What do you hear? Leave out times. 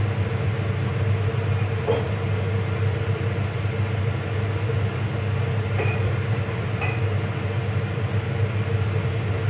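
Steady low rumble of a kitchen, with a steady hum on top, while a pan cooks on a gas hob.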